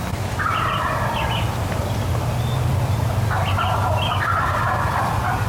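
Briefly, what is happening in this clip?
Wild turkeys gobbling.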